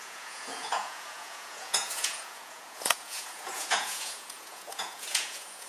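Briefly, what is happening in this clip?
A landmine barbell and its weight plate clinking and clanking irregularly as the bar is pushed from a squat to full overhead extension and lowered again. There are several sharp metallic knocks, a few of them in quick pairs.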